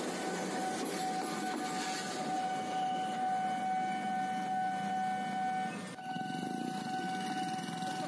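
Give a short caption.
Railway level-crossing warning alarm sounding as one unbroken high tone, over a low rumble of engines.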